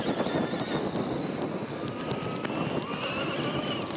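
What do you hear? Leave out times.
Traxxas E-Maxx electric RC monster trucks driving on sand: a motor and gear whine that rises and falls with the throttle over a steady rush of noise.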